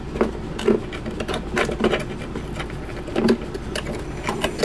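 Small irregular taps, clicks and scrapes of a bent metal pick tool and fingers working against a plastic motor mount and the ABS boat hull while packing epoxy under the mount. The two sharpest clicks come at the very start and about a second in.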